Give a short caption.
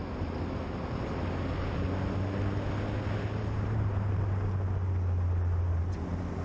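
Single-seater racing car's engine under hard acceleration on track. Its pitch climbs through each gear and drops several times at gear changes and when lifting for corners.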